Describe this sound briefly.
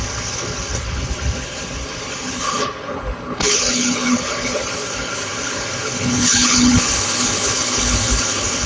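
Paternoster lift cabin travelling between floors: a faint low rumble of the moving cabin and chain drive.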